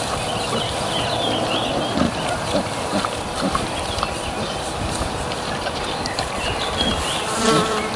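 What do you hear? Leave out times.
A sow and her nursing piglets: scattered soft grunts and small squeaks over a steady background hiss.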